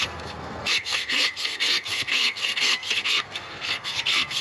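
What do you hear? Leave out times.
Folding bow saw (Agawa Boreal 21) cutting a wet log about four inches thick, in back-and-forth strokes.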